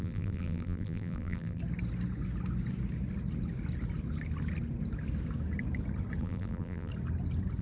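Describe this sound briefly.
Shallow creek water trickling over pebbles.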